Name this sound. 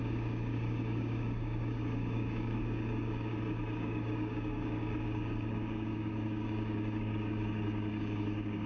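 motorcycle engine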